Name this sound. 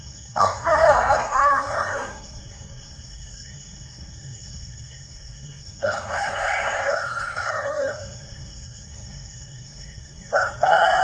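rooster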